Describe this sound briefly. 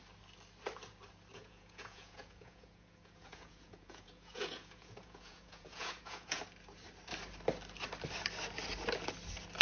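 Cardboard box and paper manuals being handled during unboxing: scattered faint rustles and light knocks.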